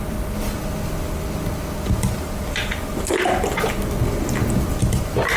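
Mostly quiet room, with a few faint clicks and soft handling noises as a plastic water bottle is raised and drunk from, most of them a little past the middle.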